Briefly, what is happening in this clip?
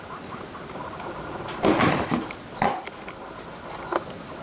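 A cat's paw scratching and tapping against a cardboard box and a metal utensil poked through its hole.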